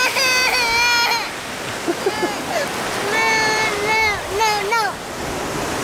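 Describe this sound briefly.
A toddler whining and fussing in several long, high-pitched wails with short breaks between them, over the steady wash of small waves on the shore.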